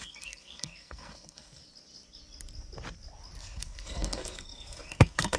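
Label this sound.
leaves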